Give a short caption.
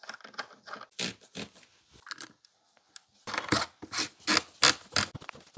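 Plastic packaging rustling and tearing as a set of sofa feet is unwrapped.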